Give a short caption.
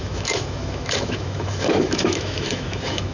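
Hand screwdriver working the screws out of a wooden instrument end block: a few scattered metal clicks and scrapes.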